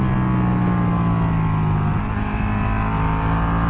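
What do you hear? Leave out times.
Ducati Panigale 1299S's V-twin engine pulling hard through a run of bends, its pitch rising and falling with throttle and gear changes, with wind rushing over the bike-mounted microphone.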